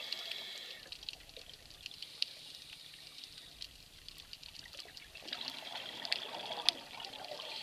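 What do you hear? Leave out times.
Scuba breathing heard underwater.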